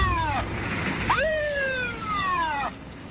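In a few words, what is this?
siren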